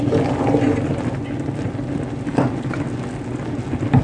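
Wooden spoon stirring a thick, simmering cheddar grain mix in a pot, soft and faint, with one sharp tap a little over halfway through.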